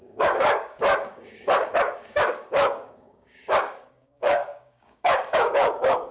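Young Australian shepherd puppy barking over and over, more than a dozen sharp barks in quick runs, densest near the end. It is suspicious, fearful barking at an unfamiliar object, a padded bite sleeve held out in front of it.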